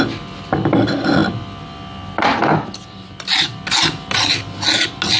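Stone pestle scraping and grinding against a stone mortar, working fried tempe and biscuit into a smooth bait paste. A few longer strokes come first, then short gritty scrapes about twice a second.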